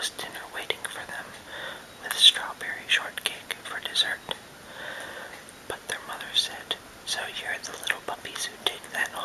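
A man whispering steadily as he reads a bedtime story aloud, with small clicks between words.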